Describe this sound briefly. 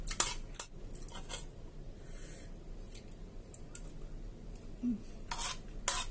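Metal spoon scraping and clinking against a ceramic plate as food is scooped up, in irregular clusters of sharp clicks.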